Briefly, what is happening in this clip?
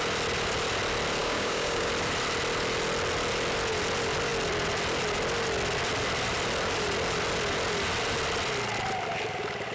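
Dirt bike engine running as the bike is ridden, its pitch wavering with the throttle.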